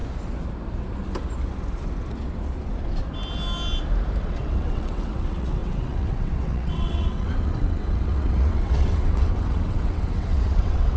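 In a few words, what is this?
road traffic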